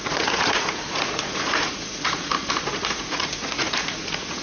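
Shredded cheddar cheese shaken from a plastic bag into a glass bowl: faint, irregular rustling of the bag and light pattering of the shreds.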